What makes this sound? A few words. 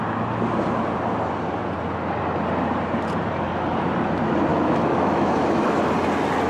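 aircraft engine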